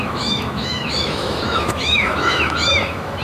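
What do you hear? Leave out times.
Several kittens mewing.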